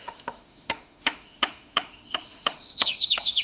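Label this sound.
stirring utensil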